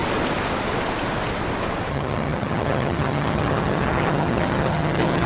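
Ocean surf breaking on a shore: a steady rushing wash that swells a little in the second half.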